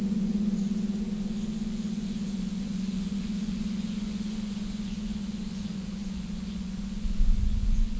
pintsch, church, bells
At the St. Maximilin Church of Pintsch.
The 3oclock bells on a hot, mellow windy summer day.
Pintsch, Kirche, Glocken
Bei der St. Maximilian-Kirche in Pintsch. Die 3-Uhr-Glocken an einem heißen, milden windigen Sommertag.
Pintsch, église, cloches
À l’église Saint-Maximin de Pintsch. Le carillon de 15h00 un doux soir d’été chaud mais venteux.